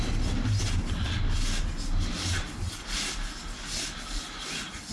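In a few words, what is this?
rag wiping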